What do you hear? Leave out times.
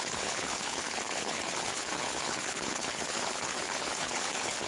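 Heavy shower rain falling on corrugated roof sheets, a dense steady patter.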